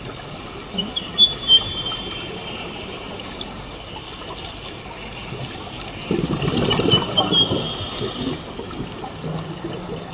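A scuba diver breathing, heard muffled through an underwater camera housing. There is a short regulator inhale with a brief thin whistle near the start, then a louder burst of exhaled bubbles gurgling past in the middle, over a faint hiss with scattered faint clicks.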